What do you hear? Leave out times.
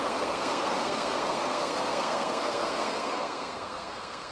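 Tokaido Shinkansen Nozomi bullet train, an N700-series set, passing at high speed over a steel truss bridge.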